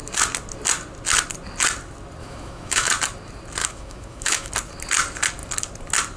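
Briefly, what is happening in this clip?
A stickerless 3x3 speedcube being turned fast by hand during a speedsolve: runs of rapid plastic clicking from the layer turns, broken by short pauses.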